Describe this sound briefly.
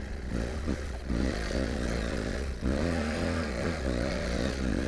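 BMW F 800 GS adventure motorcycle's parallel-twin engine revving on a dirt track.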